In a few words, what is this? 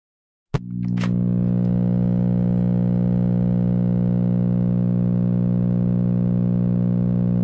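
drone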